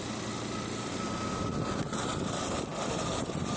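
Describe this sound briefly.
Motorcycle engine running as the bike is ridden along at a steady pace, with wind noise. A tone in its sound drifts slowly up and down.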